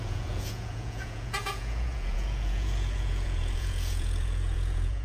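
Heavy truck diesel engine running under load with a deep steady drone, its note shifting about one and a half seconds in. A short horn toot sounds over it a little under one and a half seconds in.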